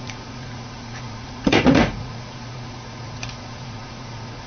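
Steel needle-nose pliers set down on the work table about two seconds in: a quick clatter of several sharp knocks. A couple of faint ticks follow from handling the small circuit board, over a faint steady low hum.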